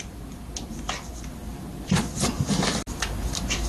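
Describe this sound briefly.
Screwdriver clicking and scraping against a small brush-cutter carburetor while it is being taken apart.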